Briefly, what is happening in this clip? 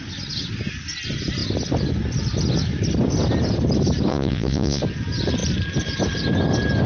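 Outdoor ambience of small birds chirping repeatedly, over a loud, uneven low rumble on the microphone that swells and fades.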